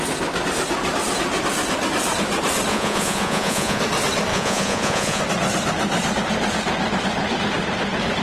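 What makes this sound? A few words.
steam locomotive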